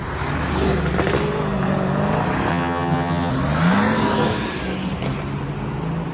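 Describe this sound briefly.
A string of performance cars pulling away one after another, their engines revving up with repeated rising pitch as each accelerates past. Among them are a Porsche 911 GT3 Touring, a Mercedes-AMG GT R and a Lotus Exige.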